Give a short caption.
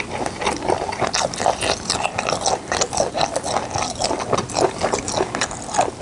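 Close-miked chewing of gwamegi, semi-dried fish: a steady run of small irregular mouth clicks and smacks as it is chewed.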